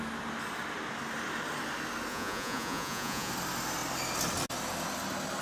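Steady road traffic noise, with a vehicle engine's low hum near the start. The sound drops out for a moment about four and a half seconds in.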